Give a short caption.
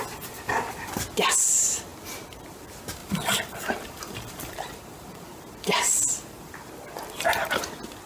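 Sounds of a black Labrador retriever sitting through a stay.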